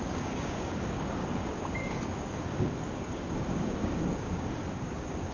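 Wind on the microphone, a steady low rumble, with a short high tone about one and a half seconds in and a soft thump about two and a half seconds in.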